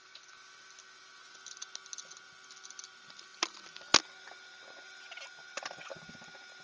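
Steel tube sections and plastic parts of a sit-up bench being handled and fitted during assembly: scattered clicks, taps and rustles, with one sharp click about four seconds in, the loudest.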